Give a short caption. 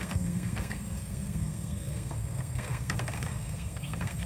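Eggshells clicking and tapping against a metal wire grill rack and against one another as eggs are set into it by hand: scattered light clicks, a few at a time, over a steady low hum.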